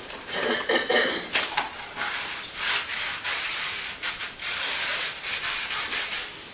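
Rubbing and rustling against a large paper sheet on a wall, in irregular short scrapes with a longer, steadier rub about four and a half seconds in.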